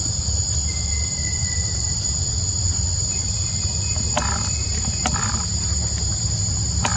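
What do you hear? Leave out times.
Insects droning steadily, a continuous high buzz at two pitches.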